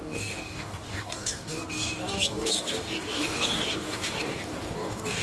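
A flock of caged budgerigars chirping and chattering: many short, high chirps and squeaks overlapping, getting busier from about one and a half seconds in.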